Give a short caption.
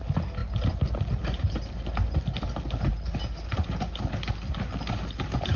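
A team of Belgian draft horses walking, their hooves clip-clopping in a steady run of irregular knocks.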